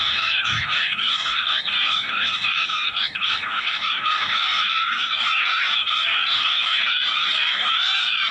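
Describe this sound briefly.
Recorded bush quail call played as a lure through a small loudspeaker: a dense, rapid chattering trill.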